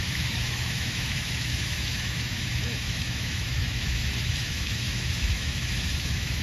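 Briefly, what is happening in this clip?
Steady outdoor background noise: wind buffeting the microphone as a low, uneven rumble under an even hiss.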